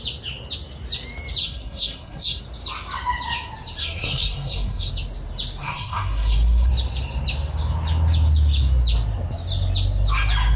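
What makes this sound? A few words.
birds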